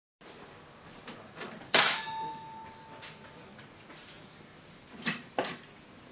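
Hyundai HAT12 air circuit breaker tripping open under a long-time-delay test, a loud metallic clack with a brief ringing tone about two seconds in. Two lighter knocks follow near the end.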